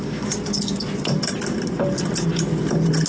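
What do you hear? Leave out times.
Scattered metal clicks and clinks of a four-way lug wrench turning lug nuts onto a car's wheel studs.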